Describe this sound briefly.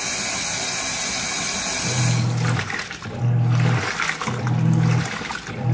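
Giantex portable washing machine in its wash cycle.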